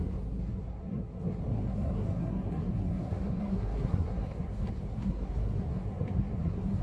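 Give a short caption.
A Scania N230UD double-decker bus's five-cylinder diesel engine and road rumble, heard from the upper deck while the bus is driving. The engine note rises and falls with the driving, over a constant low rumble.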